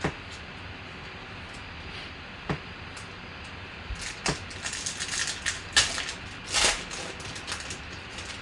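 A few light clicks of trading cards being handled, then the foil wrapper of a football-card pack crinkling and tearing as it is ripped open, loudest about five and a half to seven seconds in.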